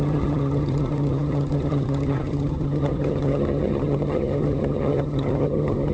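Car's engine and tyre noise heard from inside the cabin, a loud steady low rumble while driving on a snowy road. Near the end the car slides off the road and ploughs into deep snow, with a brief dip in the rumble.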